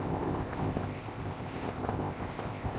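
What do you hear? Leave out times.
Wind buffeting the microphone over the steady wash of surf breaking on coastal rocks.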